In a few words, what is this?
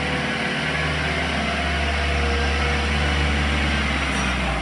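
drilling rig engine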